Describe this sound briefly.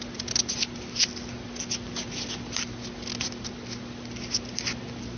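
Small paper raffle tickets being folded by hand and dropped into a cardboard box.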